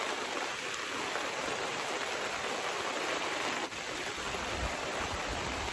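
Steady heavy rain falling on a canopy tent and the ground around it, an even hiss.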